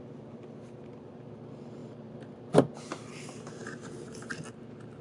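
One sharp plastic click about three seconds in as the door handle cable end pops free of the inside door handle, followed by light scraping and rustling of plastic parts.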